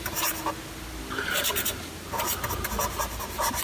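A pen writing on a sheet of paper: faint scratching strokes in about four short runs, with brief pauses between.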